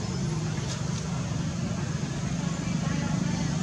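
Indistinct voices over a steady low hum, with no clear words.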